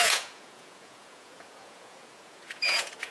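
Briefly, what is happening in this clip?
Cordless drill boring screw holes through a plastic trim panel, in two bursts. Each burst starts with a few short trigger blips.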